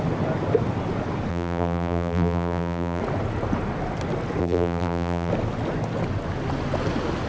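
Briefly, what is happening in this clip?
A small boat's engine running steadily under a constant wash of water splashing against the hull and wind on the microphone, with occasional sharper splashes.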